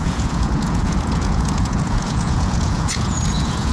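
Steady low background rumble, with a single short rip of duct tape being torn by hand about three seconds in.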